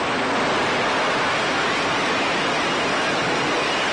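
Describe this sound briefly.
F-35B Lightning II's jet engine roaring loudly in a low hover during a vertical landing.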